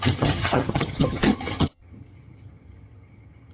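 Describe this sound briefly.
A quick run of loud knocks and clinks as a cat works its head inside a tall beer glass.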